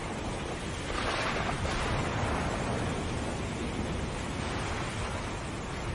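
Storm at sea: a loud, dense, steady rush of waves and wind, swelling about a second in.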